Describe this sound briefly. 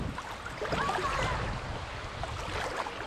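Silence.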